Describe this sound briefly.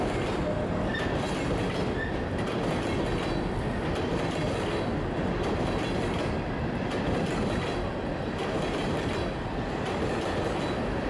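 Empty ballast hopper cars of a freight train rolling past at close range: a steady rumble of steel wheels on rail, with clickety-clack as the wheels cross rail joints.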